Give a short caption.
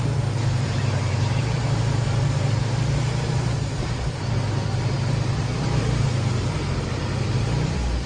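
Four-cylinder 1.9 TDI turbodiesel engine of a homemade tractor running steadily under load while pulling a three-furrow plough through the soil, heard from the cab. Its low note shifts slightly a few times.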